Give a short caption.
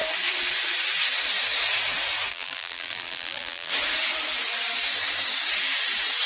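Flip-top cap closing machine running with a steady high hiss.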